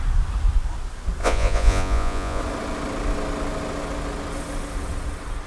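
Wind buffeting the microphone, then, about one and a half seconds in, a sharp click as the Citroën DS5's 2.0 BlueHDi four-cylinder diesel is started. The engine catches and settles into a steady idle that fades toward the end.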